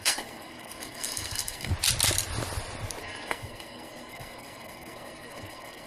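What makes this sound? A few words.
airsoft pistol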